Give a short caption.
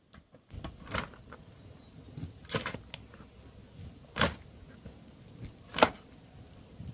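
Digging tool chopping into packed earth.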